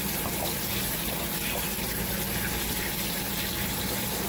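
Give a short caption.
Water from a kitchen tap running steadily into a sink piled with taro leaves, splashing off the leaves as a hand rubs them clean under the stream.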